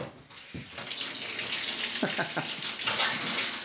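Faucet turned on over a galvanized metal sink: about a second in the water starts, then runs steadily as a stream into the metal basin.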